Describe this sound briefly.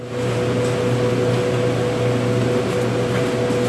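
Steady machinery hum with one clear steady tone.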